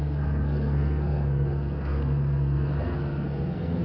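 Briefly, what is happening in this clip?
Vehicle engine droning steadily, with road and wind noise, from inside a moving vehicle.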